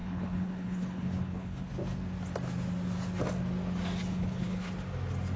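Pages of a glossy paper brochure being handled and turned, with a few short papery rustles and taps about two to four seconds in, over a steady low hum.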